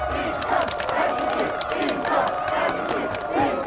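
A crowd cheering and chanting the Mandarin slogan 'Taiji department will win', many voices overlapping, with scattered claps.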